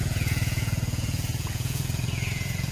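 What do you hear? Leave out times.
Outdoor ambience.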